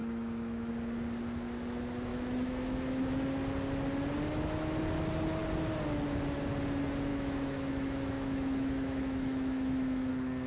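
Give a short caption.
Radio-controlled model airplane's motor and propeller heard from a camera mounted on the plane in flight: a loud, steady drone that steps up and down in pitch several times as the throttle changes.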